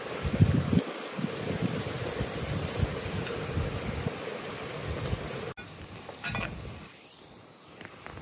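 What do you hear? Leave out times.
Chicken legs frying in a pan: a steady sizzle with scattered low knocks.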